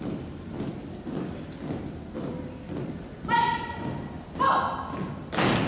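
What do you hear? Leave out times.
Drill team marching in step on a hardwood gym floor.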